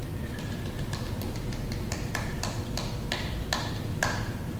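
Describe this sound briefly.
Body percussion.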